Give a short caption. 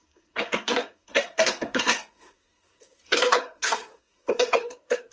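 A plastic pop tube fidget toy being stretched and pulled in quick strokes.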